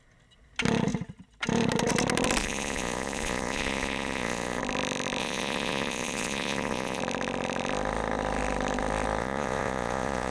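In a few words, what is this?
model engine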